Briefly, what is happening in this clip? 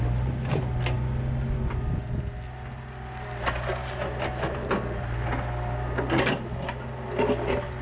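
Yanmar B37 mini excavator digging: its diesel engine runs steadily under hydraulic load, while the bucket scrapes and crunches through stony dirt in many sharp clicks and knocks.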